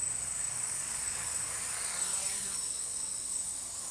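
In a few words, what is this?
quadcopter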